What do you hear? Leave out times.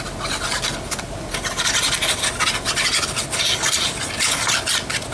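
Hands handling cardstock and patterned paper on a cutting mat: an irregular series of short scratchy rustles and rubs as the paper is smoothed, moved and glued.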